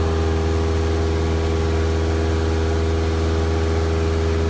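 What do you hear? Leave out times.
Single-engine piston Cessna's engine and propeller running steadily in flight, heard from inside the cabin: a loud, even drone with several steady tones that do not change.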